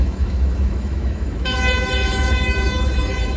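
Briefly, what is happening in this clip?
BNSF freight train passing close by with a steady low rumble of rolling cars.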